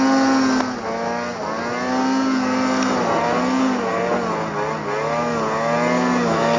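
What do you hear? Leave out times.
Arctic Cat snowmobile's two-stroke engine revving up and down again and again as the throttle is worked, with a few longer held high runs.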